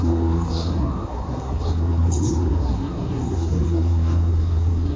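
Wild birds chirping with short, quick high notes that each slide downward, repeating several times a second, over a faint steady low hum.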